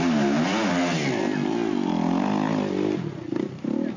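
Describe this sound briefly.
Dirt bike engine revving in repeated rising and falling bursts as the throttle is worked to climb over logs.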